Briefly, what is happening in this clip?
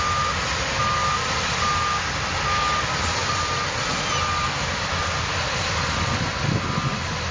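Back-up alarms beeping steadily at an even pace over the running diesel engines of crawler bulldozers and a dump truck.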